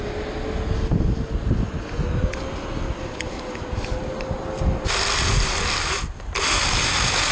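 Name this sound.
chainsaw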